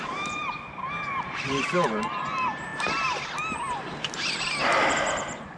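Several birds calling over and over, short rising-and-falling calls overlapping one another. A brief burst of splashing comes about four and a half seconds in as a hooked coho salmon is brought into the shallows for netting.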